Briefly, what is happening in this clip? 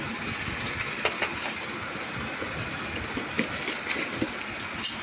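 Cardboard box and plastic wrapping handled by hand: irregular rustling, crinkling and taps.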